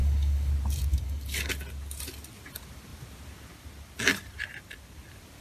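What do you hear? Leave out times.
Hands handling small craft pieces, a strand of pearl beads and wooden clothespins, making light clicks and rustles.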